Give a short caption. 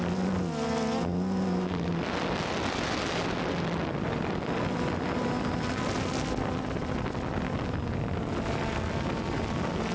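DJI Phantom 2 quadcopter's motors and propellers buzzing close to the microphone, the pitch shifting up and down as the drone manoeuvres.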